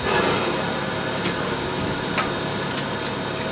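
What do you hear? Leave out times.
An egg sizzling in butter on a hot coal shovel held at the open firebox door of a steam locomotive, under the steady rush of the fire and steam in the cab, with a few light clicks.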